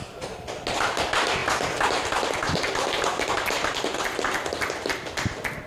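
A small audience clapping. It starts about half a second in and dies away near the end.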